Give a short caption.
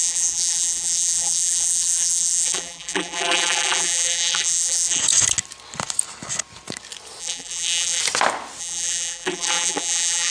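Hand scrub brush scrubbing a hard, polished floor, a steady back-and-forth rasping of bristles on the surface.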